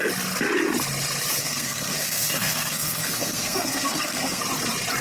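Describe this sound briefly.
Wet, soggy leaves being scooped by hand off a damp pool floor and dropped into a plastic bucket: a few short, soft wet splats and rustles, with a couple of sharp clicks.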